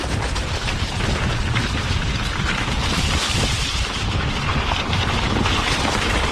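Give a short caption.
Wind buffeting the microphone: a steady, dense low rumble with hiss above it.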